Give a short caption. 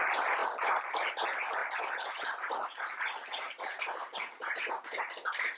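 Audience applauding.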